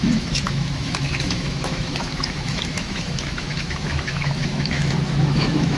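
Baby macaque eating a longan: many small wet chewing and lip-smacking clicks, scattered and irregular, over a faint steady low hum.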